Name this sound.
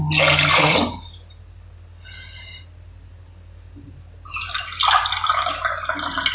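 pouring water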